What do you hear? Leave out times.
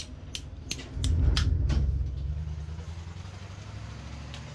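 Hand ratchet pipe cutter clicking as it is squeezed through a plastic pipe.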